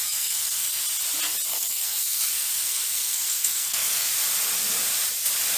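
Gravity-feed compressed-air paint spray gun spraying, a loud, steady hiss that starts abruptly as the trigger is pulled. The gun is partly clogged and spitting chunks of paint onto the part.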